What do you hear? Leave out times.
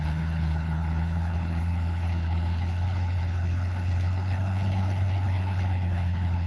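Diesel engine of a truck loaded with oil palm fruit bunches, working hard on a muddy track.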